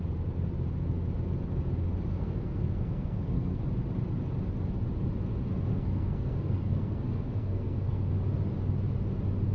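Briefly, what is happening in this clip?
Ford Mondeo Mk3 2.0-litre common-rail diesel engine and road noise heard from inside the moving car.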